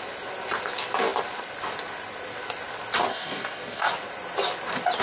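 Scattered knocks and scrapes of a kiln door being opened after a firing, about seven separate clacks with the loudest a little past halfway.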